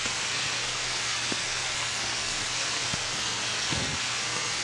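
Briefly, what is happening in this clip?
Steady hiss with a low hum and scattered irregular crackles and pops: surface noise of a worn 1970s film soundtrack.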